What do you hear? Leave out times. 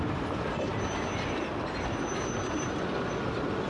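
Tipper trucks unloading fill.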